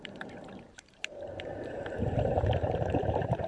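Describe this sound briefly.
Water gurgling and sloshing, heard underwater, with many scattered sharp clicks.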